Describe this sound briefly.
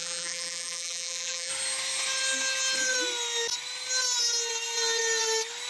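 Maktec compact trim router running at speed and cutting into the inner rim of a wooden ring: a steady high motor whine over the hiss of wood being cut.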